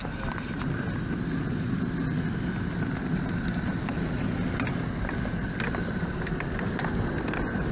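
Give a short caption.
A 5-inch gauge miniature steam locomotive running along garden track: a steady hiss with many irregular sharp clicks and knocks.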